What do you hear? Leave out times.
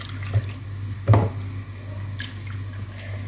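Water poured in small splashes and drips from a plastic jug into a bowl of semolina being mixed by hand, with soft wet sounds.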